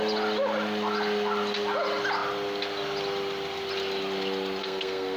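A dog yipping and whining in short rising cries, several in the first half, over a steady droning tone of several pitches that continues throughout.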